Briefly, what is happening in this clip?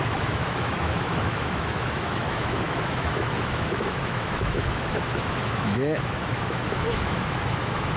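Steady rush of a shallow stream's water running and spilling over a low weir.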